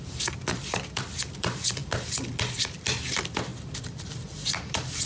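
Tarot deck being shuffled by hand: a run of sharp card snaps and slaps, about three or four a second, starting about half a second in.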